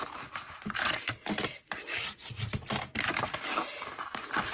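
A bone folder being drawn along the scored fold lines of a sheet of craft paper to crease them, giving short scraping strokes of the tool on the paper mixed with irregular taps and paper rustle.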